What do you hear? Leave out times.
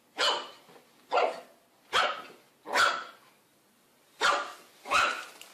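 A puppy barking: short, high yaps, singly and in pairs.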